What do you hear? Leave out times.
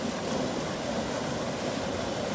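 Small waterfall pouring through a rock chute into a pool, a steady rush of water.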